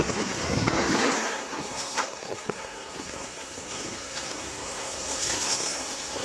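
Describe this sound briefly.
Wind buffeting the microphone of a body-worn camera, mixed with the rough hiss and scrape of edges sliding over packed snow during a downhill run.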